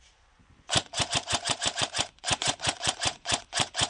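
Tokyo Marui HK416 DEVGRU airsoft electric rifle firing a rapid string of shots, about seven a second, starting about a second in, with a brief break partway through.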